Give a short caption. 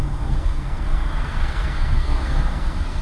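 Car engine and tyre noise heard from inside the moving car's cabin: a steady low rumble.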